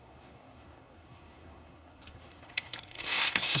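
Release liner being peeled off sticky-back Velcro tape: a crackly tearing noise that starts softly about two seconds in with a few clicks and is loudest over the last second.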